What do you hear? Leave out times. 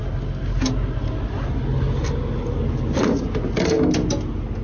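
An engine running steadily with a low hum, broken by a dozen or so short, sharp knocks and clatters, some in quick pairs.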